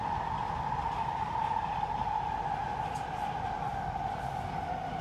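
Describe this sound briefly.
SMRT C151A metro train's traction motors whining inside the carriage over a steady rumble of the wheels, the whine falling slowly in pitch as the train slows on its approach to a station.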